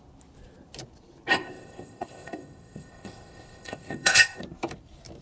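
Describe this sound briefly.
Irregular clicks, taps and rattles of hands working the air filter and its housing off a Cummins Onan QG 4000 RV generator, with a few sharper knocks now and then.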